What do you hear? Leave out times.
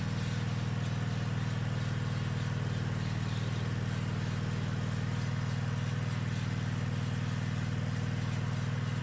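Kawasaki V-twin engine of a Toro Dingo compact track loader, just started and running steadily.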